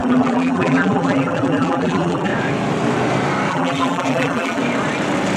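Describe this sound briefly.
Engines of a pack of street stock race cars running at speed around a dirt oval, a steady dense drone with a voice talking over it at times.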